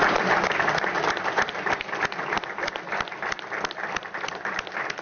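Audience applauding: many people clapping at once, loudest at the start and easing slightly.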